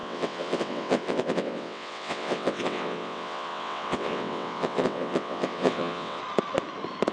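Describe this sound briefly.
Fireworks going off in a dense, irregular string of sharp cracks and pops as rockets rise and burst into crackling gold sparks.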